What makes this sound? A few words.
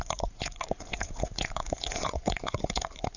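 mouth sounds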